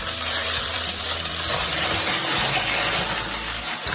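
Tissue paper rustling and crinkling continuously as it is handled to unwrap a parcel.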